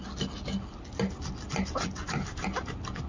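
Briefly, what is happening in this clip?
Knife and fork cutting through steamed napa cabbage and beef, clicking and scraping against the plate several times.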